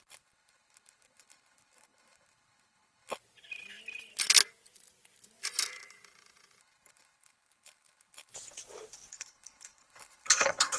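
Mostly quiet, then a few metallic clinks and knocks about four and a half and five and a half seconds in as a large soldering iron is handled and set into its coiled-wire stand. A louder burst of clatter from hands moving over the bench comes near the end.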